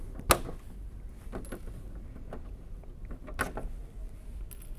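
Body clips being pulled off the body posts of an Element Sendero SE RC trail truck, with handling of its hard plastic body: a few sharp clicks, the loudest about half a second in and another near the middle, with lighter ticks between.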